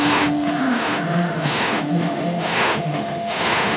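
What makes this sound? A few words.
airbrush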